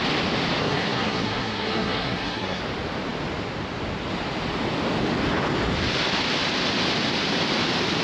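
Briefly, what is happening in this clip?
Stormy sea surf breaking and washing up a steep shingle beach as a steady loud rush.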